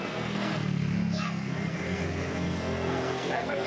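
A motor vehicle's engine running steadily close by, loud throughout, with men's voices over it.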